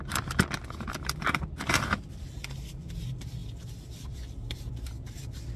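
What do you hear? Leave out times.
Crinkling and rustling of a paper wipe being unwrapped and rubbed between the hands.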